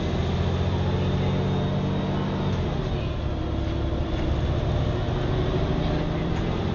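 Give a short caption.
Volvo Olympian double-decker bus engine pulling away through the gears of its Voith automatic gearbox, heard from the upper deck.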